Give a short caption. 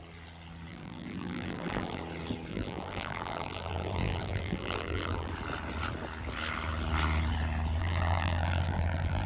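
Single-engine piston light plane flying past, a steady engine-and-propeller drone that swells as it comes close, eases slowly.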